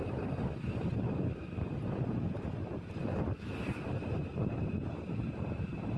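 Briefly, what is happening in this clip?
Wind buffeting the phone's microphone on a moving motorbike, over the engine and road noise, with a faint steady high whine throughout.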